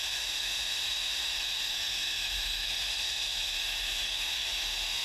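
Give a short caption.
Gas brazing torch flame hissing steadily as it heats a steel part for silver brazing.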